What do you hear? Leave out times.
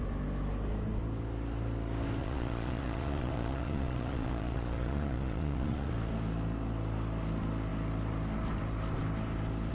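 Boat motor running steadily at close range, loud, with a steady engine hum.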